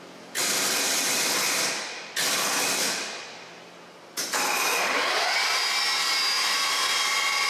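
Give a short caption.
MAS VO 32 radial drill running under power.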